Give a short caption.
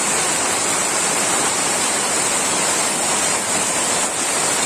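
Heavy rain pouring down on corrugated tin roofs and a waterlogged yard, with runoff streaming off the roof edges: a loud, steady hiss without a break.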